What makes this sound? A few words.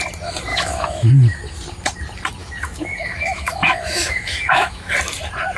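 bird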